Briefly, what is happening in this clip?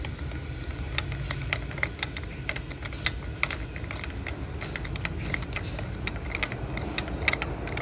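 Metal hand tools clicking and clinking as a spark plug socket and extension are worked in the spark plug wells of a Mercedes-Benz W210 engine's valve cover.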